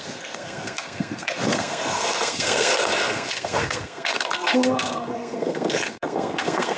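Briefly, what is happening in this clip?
Skateboard wheels rolling on concrete, with repeated sharp clacks and knocks of boards striking the ground.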